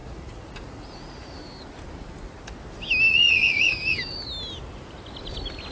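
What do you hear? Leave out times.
Snowy owl owlets begging at the nest.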